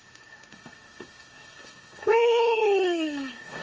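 A person's voice: one loud, drawn-out wordless exclamation that starts a little past two seconds in and slides steadily down in pitch for about a second, after a quiet stretch.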